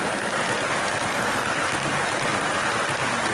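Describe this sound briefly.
HO-gauge model passenger train passing close by, its metal wheels rolling on the rails: a steady rushing hiss with light clicks.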